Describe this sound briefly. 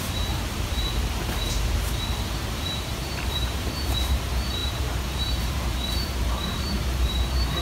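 Garden ambience.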